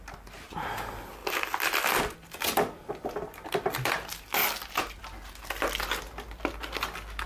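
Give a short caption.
Plastic packing and tape being peeled off and crumpled by hand: irregular crinkles and short rips.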